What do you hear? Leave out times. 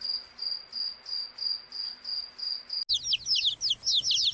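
A string of short animal-sound clips, one after another.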